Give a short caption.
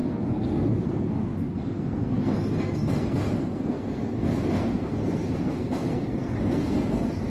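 London Underground Bakerloo line 1972 Stock train running over the points of a crossover in a tube tunnel: a steady heavy wheel rumble, with rapid clicks as the wheels cross the rail joints and frogs.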